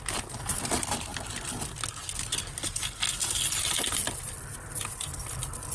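Costume jewellery pieces clinking and rattling against each other as they are handled and untangled: a run of light, irregular clicks, busiest about three and a half seconds in.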